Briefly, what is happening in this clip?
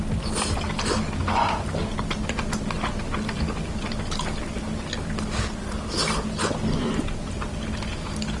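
Eating sounds: chewing and biting, with irregular light clicks of chopsticks against a small bowl, over a steady low hum.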